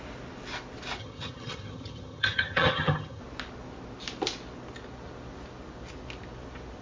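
Small clicks and light knocks of tools and small parts being handled on a paper-towel-covered work surface, with a brief cluster of louder knocks about two and a half seconds in.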